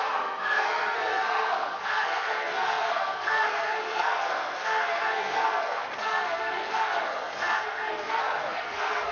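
Arena crowd at a pro wrestling match shouting and calling out, many voices overlapping in a steady din.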